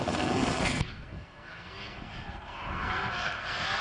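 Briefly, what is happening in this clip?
Drift cars sliding under heavy throttle: engines revving hard, the revs rising and falling over and over, with tyres screeching.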